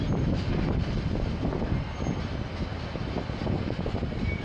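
KiwiRail train passing: a steady low rumble with irregular knocks.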